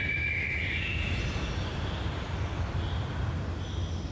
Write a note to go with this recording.
empty silo bunker from Soviet times